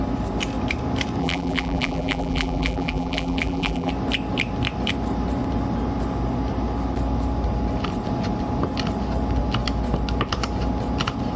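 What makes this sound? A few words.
chili pepper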